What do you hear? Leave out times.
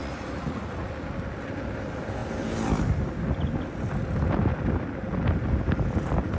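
Wind buffeting the microphone of a camera carried on a moving bicycle, a heavy fluctuating rumble, with motor traffic on the road.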